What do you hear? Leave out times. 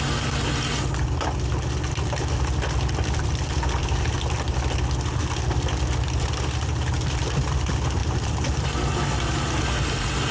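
A fishing boat's diesel engine running steadily at a low, even drone.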